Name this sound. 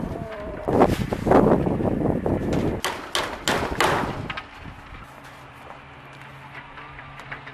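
wrap handling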